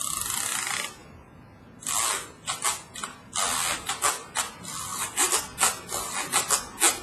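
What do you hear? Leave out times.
Plastic fork scraped along the spiral binding of a book, played as a homemade scraping instrument with a ratchet-like rasp. Two single strokes come first.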